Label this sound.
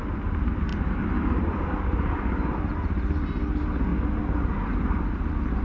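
jet aircraft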